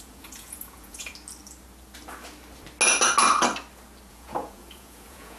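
Soy sauce trickling faintly into a slow cooker crock, then a small dish set down about two and a half seconds in, clinking and ringing against the other dishes, with one lighter knock a second later.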